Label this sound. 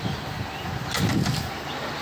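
lawn mower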